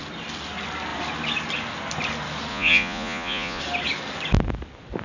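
A fork stirring and mashing a sticky potato and cheese filling in a glass bowl, a soft wet scraping with a few short high chirps over it. It cuts off abruptly near the end with a thump.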